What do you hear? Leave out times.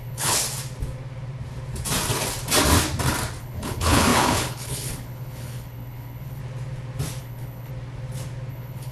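Cardboard and plastic packaging rustling and scraping as a boxed sofa is unpacked by hand.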